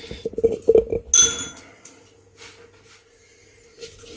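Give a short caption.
Glass jars clinking and knocking as they are picked up and set down.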